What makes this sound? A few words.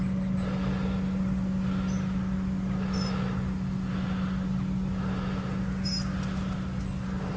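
diesel engine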